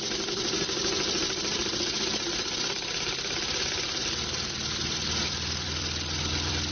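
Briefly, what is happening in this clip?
Homemade wobbler (oscillating-cylinder) steam engine running fast and smoothly on compressed air with the air turned up: a rapid, even chuffing of air through its ports over a steady hiss.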